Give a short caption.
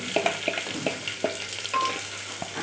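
Chopped onions sizzling as they drop into hot oil in a pressure cooker.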